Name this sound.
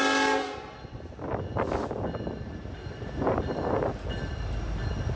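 train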